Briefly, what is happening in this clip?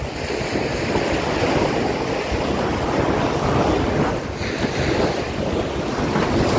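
Small waves washing up on a sandy beach, swelling and easing, with wind buffeting the microphone.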